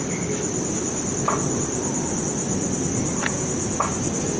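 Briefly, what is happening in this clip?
Crickets chirring steadily at a high pitch over a low rumbling background.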